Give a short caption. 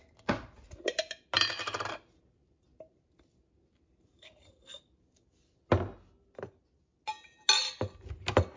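Irregular clinks, knocks and scrapes of metal and glass kitchenware being handled, with short pauses: a stainless steel tea tumbler and its infuser, a tin of loose-leaf green tea and the lid of a glass honey jar.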